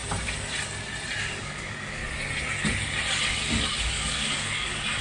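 Minced beef and chopped onion sizzling in a stainless steel frying pan while a plastic spatula scrapes and breaks up the meat, with a few short clicks of the spatula against the pan.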